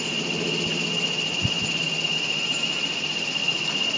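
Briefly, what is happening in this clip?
Howler monkey howling from the trees.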